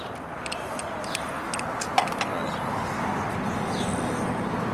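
A few light clicks and taps from handling a transmission cooler and its metal hose clamp, the sharpest about two seconds in, over a steady outdoor background hum.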